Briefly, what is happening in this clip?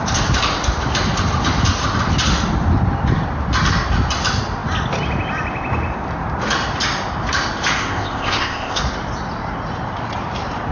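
Ratchet strap being cranked to tension a heavy PVC shelter cover: repeated runs of sharp clicks from the ratchet, some quick and some spaced out, over a steady background hiss.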